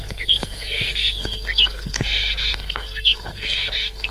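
Lions feeding on a Cape buffalo carcass: scattered wet crunching and tearing sounds. Birds chirp over them, with short trills about once a second and quick whistled chirps.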